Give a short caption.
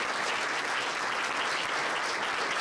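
Audience applauding.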